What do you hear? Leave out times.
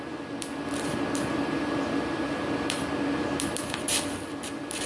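Stick (MMA) welding arc crackling and hissing unevenly, with a steady buzz beneath. It is a 4 mm electrode burning on the grey 250A-SC inverter welder turned up to about 250 A, the setting needed before that rod would run.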